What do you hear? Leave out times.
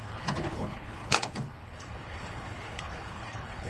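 A few knocks and clanks from handling a white RV water hose and lifting the lid of a campsite utility pedestal.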